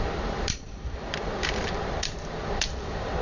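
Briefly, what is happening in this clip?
Glock 19 9mm pistol fired in an indoor range.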